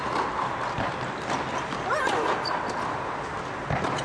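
Tennis balls struck by racket strings and bouncing on an indoor hard court, a few sharp knocks spread through the rally, with a player's short grunt on a stroke about two seconds in.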